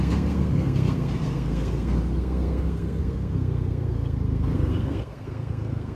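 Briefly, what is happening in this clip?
Motorcycle engine running at road speed.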